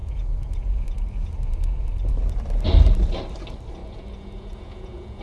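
Low rumble of a car driving on a snowy road, heard from inside the cabin through a dashcam. A short, loud noise comes about two and a half seconds in, after which the rumble drops to a quieter, steady hum.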